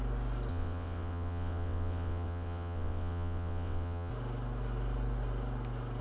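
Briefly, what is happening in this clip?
Steady low mechanical hum in a small room.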